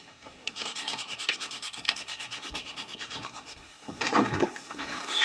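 A knife blade drawn in rapid strokes across a round hand-held whetstone: a fast, even scraping as the edge is sharpened. A few louder scrapes follow near the end.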